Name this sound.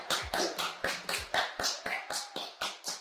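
clapping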